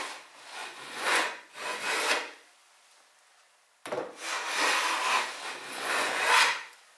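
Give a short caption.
Hand plane taking shavings off the edge of a wooden board clamped in a vise, squaring the freshly ripped edge.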